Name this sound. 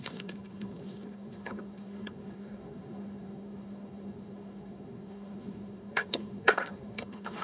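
die-cutting machine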